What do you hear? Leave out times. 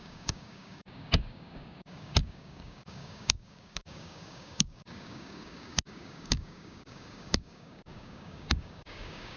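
Aluminium tent poles clacking as a canvas swag is put up.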